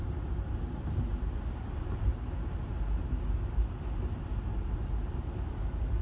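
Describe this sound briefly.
Steady engine and road rumble heard from inside a car cabin while driving through a road tunnel.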